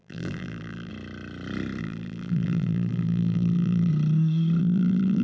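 A toddler makes one long, low voice sound with his mouth open. It is rattly at first, then about halfway through it settles into a held note that slowly rises in pitch and gets louder.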